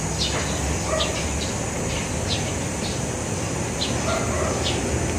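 Short, high-pitched animal chirps, about one a second, with a couple of fainter lower calls, over a steady background hiss.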